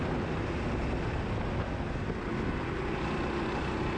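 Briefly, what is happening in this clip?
Go-kart's small engine running hard at speed, heard from the driver's seat.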